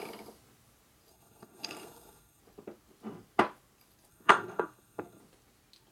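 Steel transmission gears and parts from a Harley-Davidson Milwaukee-Eight 6-speed gearbox clinking and knocking as they are slid off the shaft and set down on a metal workbench. Two soft scraping sounds come first, then about five sharp clinks in the second half, the loudest near the end.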